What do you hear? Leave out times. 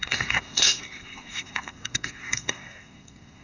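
Sharp clicks and crackles of plastic as a small drink bottle's orange cap is handled and worked open.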